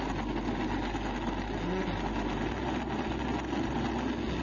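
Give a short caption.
Electric countertop blender running steadily, its motor whirring as it grinds green chillies in the jar.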